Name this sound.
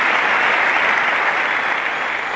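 applause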